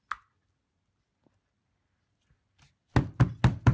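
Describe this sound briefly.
Wooden soap loaf mold with a silicone liner, full of thick cold-process soap batter, knocked down on a table to settle the fast-tracing batter: a few thumps early, a single sharp knock.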